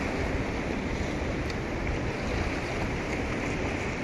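Steady rushing noise of sea surf, with a low rumble of wind on the microphone.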